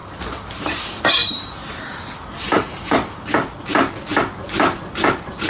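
Kitchen knife slicing an onion on a wooden chopping board: a sharp knock about a second in, then steady, even cuts at about two a second from about two and a half seconds in.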